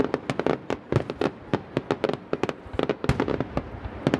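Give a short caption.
Fireworks display: aerial shells bursting one after another, a rapid, irregular stream of sharp bangs and crackles with no pause.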